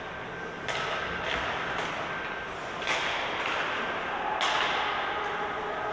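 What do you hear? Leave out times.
Ice hockey play: a handful of sharp clacks and thuds of sticks and puck.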